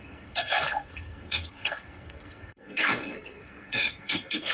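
A metal spatula stirring a thick coconut-milk stew of jackfruit in a metal wok: a string of short wet scrapes and clinks against the pan, closer together in the second half.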